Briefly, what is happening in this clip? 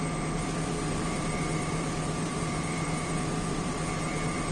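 Steady room tone: an even hiss and low hum with a few faint steady tones, and no distinct handling sounds.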